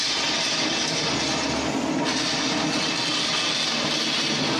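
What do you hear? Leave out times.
Electric floor grinding machine running steadily, grinding a wet terrazzo floor, with a continuous hissing grind.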